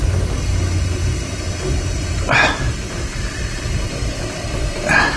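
Low steady hum from the gas furnace's newly wired transformer, now powered up, with two short sharp noises, the first about two and a half seconds in and louder, the second about five seconds in.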